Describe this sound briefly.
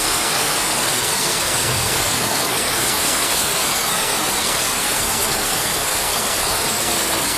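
Steady heavy rain falling on leaves and flooded ground, an even hiss.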